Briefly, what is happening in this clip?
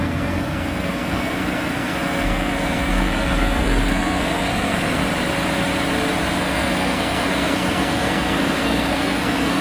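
Fire brigade turntable ladder truck's engine and hydraulics running steadily as the rescue basket is raised, an even drone with a constant hum through it.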